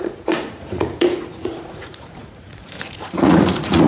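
Footsteps crunching and knocking on loose debris and junk. There are a few sharp knocks in the first second and a half, then a louder crunching, crinkling scrape about three and a half seconds in.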